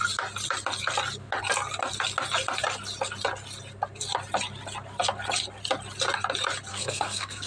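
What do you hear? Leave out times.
Metal spoon stirring thick flour batter in a stainless steel bowl, with rapid scraping and clinks against the bowl's sides.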